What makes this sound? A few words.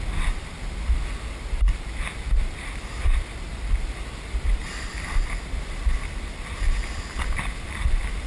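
footsteps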